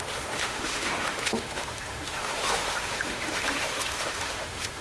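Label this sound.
waves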